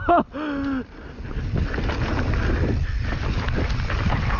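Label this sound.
wind noise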